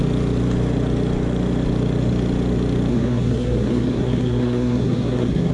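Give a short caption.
Gasoline engine of a Craftsman snowblower running steadily under load as it clears deep fresh snow.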